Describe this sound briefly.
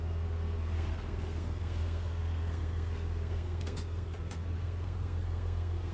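Fishing boat's engine running steadily with a low drone, under a rush of wake water and wind.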